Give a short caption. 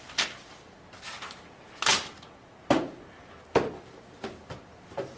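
Paper test booklets, scantron sheets and a tissue box slapped down one after another onto a laminate school desk: a string of sharp slaps, six of them loud, with softer taps between.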